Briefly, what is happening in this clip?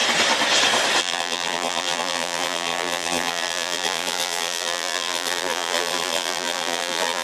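A narrow-gauge steam train headed by the Ffestiniog Railway locomotive Prince runs slowly past close by. Wheels rattle and click over the rail joints and the locomotives work as the noise builds to a steady loud racket.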